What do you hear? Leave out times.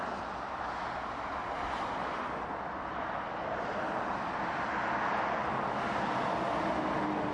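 Road traffic noise from lorries and cars passing on a dual carriageway: a steady tyre roar and engine drone that swells and fades as each vehicle goes by.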